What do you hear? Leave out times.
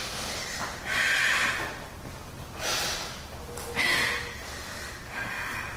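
A woman sobbing.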